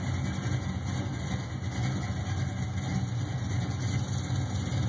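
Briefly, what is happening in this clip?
Chevrolet 5.3-litre LS V8 idling steadily through a newly fabricated exhaust of Kooks headers, a 3-inch X-pipe and two-chamber Flowmaster mufflers with turn-down tips.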